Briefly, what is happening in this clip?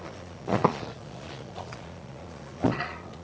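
A pillow being shaken out by hand, its fabric flapping and snapping in the air in several sharp strokes, over a steady low hum.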